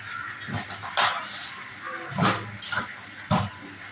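Hands mixing onion pakora batter in a steel bowl, giving a few faint, separate knocks and clinks of fingers and bangles against the bowl.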